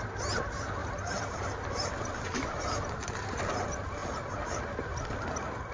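RC rock crawler on Cross RC Blackrock tires crawling up a dirt slope: a steady, faint whine from its electric motor and gears, with small crunches and clicks from the tires working over dirt and dry leaves.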